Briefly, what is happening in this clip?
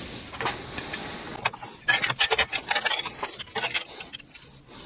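Light metallic clicks and knocks of a sheet-metal folder and a small aluminium bracket being handled and set up for a bend.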